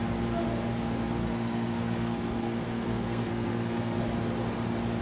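Steady background hum and hiss of a hall, with a few constant low tones running unchanged throughout, typical of ventilation or an amplified sound system.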